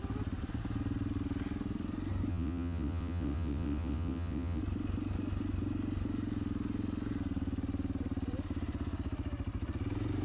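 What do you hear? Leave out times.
ATV engine running steadily under throttle as the quad is ridden through snow, heard from on board the machine.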